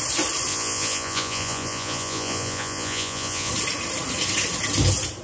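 Grilled cheese sandwich sizzling in a frying pan on the stove: a steady hiss with faint crackles that dies away near the end.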